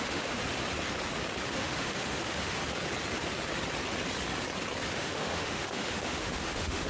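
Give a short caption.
Torrential rain falling steadily on the nylon fabric of a pop-up tent, heard from inside the tent as a dense, even hiss and patter.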